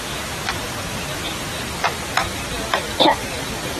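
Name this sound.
Lego bricks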